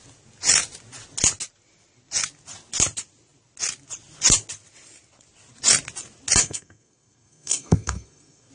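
Scissors, freshly sharpened, cutting through a sheet of black leather-like material in five separate snips. Each snip is a short rasp through the material followed by a sharp click as the blades close.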